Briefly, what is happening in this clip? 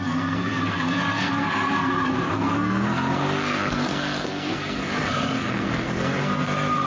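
Car doing a burnout: the engine revs high and the tyres squeal continuously as they spin.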